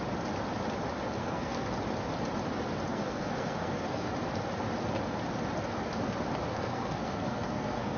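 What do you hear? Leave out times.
Steady rain falling, with scattered individual drops ticking through the constant hiss.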